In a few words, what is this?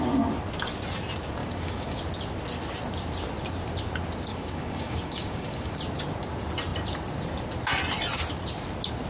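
bird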